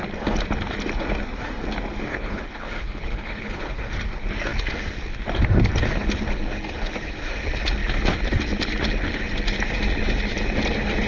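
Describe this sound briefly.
Mountain bike riding down a dirt singletrack descent.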